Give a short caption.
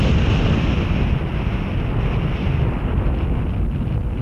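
Airflow rushing over an action camera's microphone on a paraglider in flight.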